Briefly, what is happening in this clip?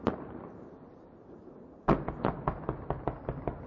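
Aerial firework shells bursting, a string of sharp bangs with a rumbling echo between them.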